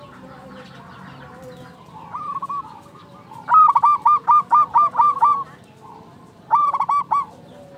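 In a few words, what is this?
zebra dove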